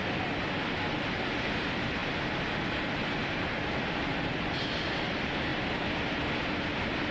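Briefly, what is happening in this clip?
Twin-screw food extruder production line running.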